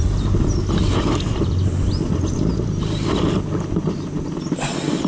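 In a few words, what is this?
wind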